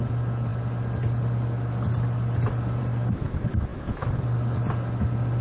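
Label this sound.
computer mouse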